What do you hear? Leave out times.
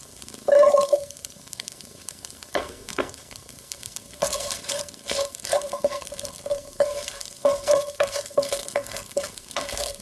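Wooden spatula scraping and knocking against a stainless steel sauté pan as sliced spring onions fry and sizzle in oil, the pan ringing with each stroke.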